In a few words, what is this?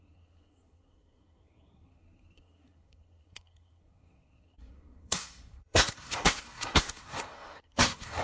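shotgun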